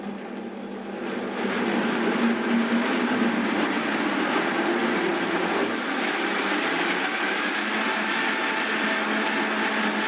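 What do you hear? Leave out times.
High-powered countertop blender starting up and blending chunks of fruit with water into a smoothie.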